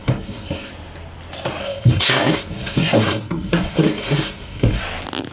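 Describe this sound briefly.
Irregular light knocks, rubs and rustles of handling and movement in a small room.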